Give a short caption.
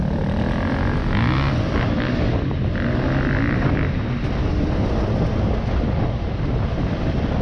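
Off-road motorbike engine running under way, its pitch rising and falling as the throttle is worked.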